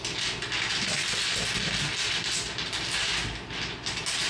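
A tarot deck being shuffled and handled: a run of papery swishes and flicks of cards sliding against one another.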